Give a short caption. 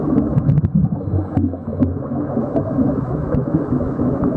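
Steady muffled underwater rumble of water noise heard through the housing of a camera moving along submerged net, with a few brief dips in level.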